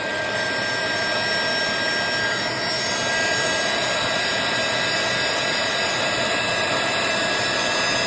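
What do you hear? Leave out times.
Handheld embossing heat tool blowing steadily.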